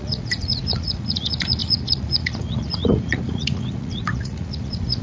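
A small bird chirping rapidly: a long string of short, high, hooked notes, several a second, with a faint low hum beneath. A brief low sound stands out about three seconds in.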